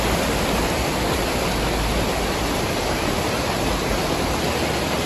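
Shallow mountain river rushing over rocks and small rapids: a steady rush of water.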